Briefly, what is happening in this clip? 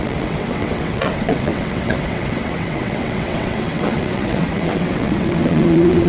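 Steady hiss and hum.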